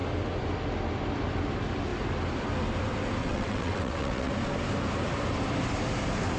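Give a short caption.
Shantui crawler bulldozer's diesel engine running steadily under load as it pushes soil: a deep engine hum with a faint thin whine above it.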